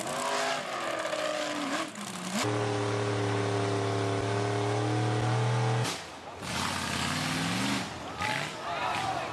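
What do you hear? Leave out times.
Off-road mud trucks and a buggy, heard in a series of cut clips: engines revving up and down under hard throttle, with people shouting.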